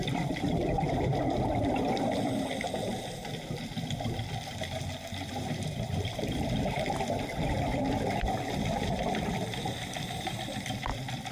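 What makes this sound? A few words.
scuba bubbles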